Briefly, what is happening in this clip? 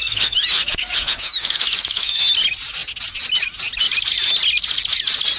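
Bird-lure recording of sooty-headed bulbuls (kutilang) calling noisily in agitation, mixed with the dense chatter of many small birds.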